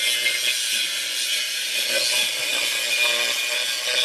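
Angle grinder cutting into a metal tractor-implement part, a steady high grinding whine.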